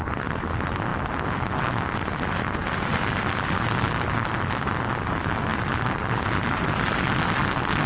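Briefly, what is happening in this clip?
Steady wind rush on the microphone of a moving two-wheeler riding along a road, with the ride's road and vehicle noise underneath.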